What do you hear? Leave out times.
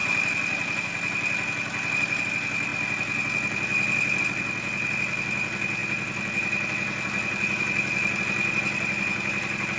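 WARCO lathe running with a milling cutter in its spindle.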